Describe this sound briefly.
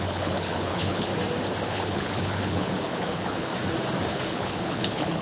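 Steady rain falling, with a few scattered sharp drips and taps.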